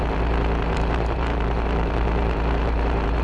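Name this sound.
mini bike engine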